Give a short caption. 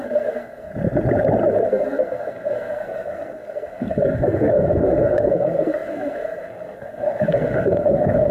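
Scuba diver breathing through a regulator underwater.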